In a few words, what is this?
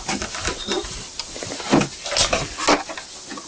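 handling noise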